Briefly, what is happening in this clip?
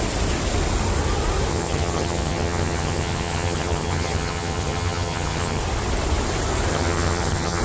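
Water pouring over a dam's weir crest and falling into foam below: a steady, even rushing.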